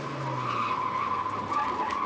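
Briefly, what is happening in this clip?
Rally car's engine heard from inside the cabin, its revs climbing and dropping again and again through the gear changes, with the tyres squealing through corners several times.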